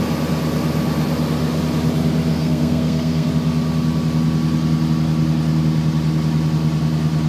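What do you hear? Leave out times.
Cabin drone of a Piper PA-44 Seminole's two four-cylinder Lycoming piston engines and propellers in flight: a loud, steady hum of several held tones, with a thin higher tone above it, heard from inside the cockpit.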